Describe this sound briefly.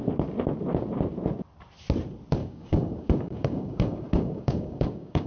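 Water dripping steadily onto taut tent or tarp fabric.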